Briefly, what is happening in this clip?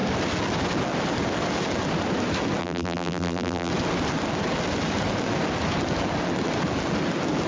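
A firework barrage: many aerial shells bursting at once, their crackling and bangs running together into a dense, unbroken din.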